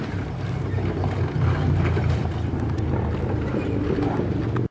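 Steady wind rumble on the microphone with boat and water noise from a moving boat, cutting off abruptly near the end.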